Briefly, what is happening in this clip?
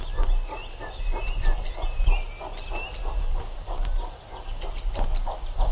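A distant steam locomotive hauling a freight train up a gradient, working hard, its exhaust beats coming as a steady, even run of chuffs. Birds chirp and sing close by over it.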